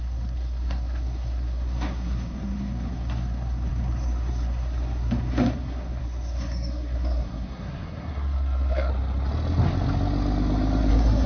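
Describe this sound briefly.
A 2007 Mack LE garbage truck's diesel engine runs at raised revs as it works the Heil rear-loader packer, with cardboard and recycling knocking and clattering into the hopper.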